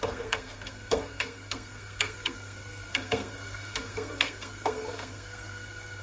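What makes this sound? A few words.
whisk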